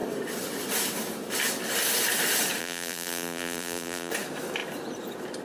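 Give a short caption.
Nested metal wire shopping carts clanking and rattling as they are handled and pulled from a cart corral.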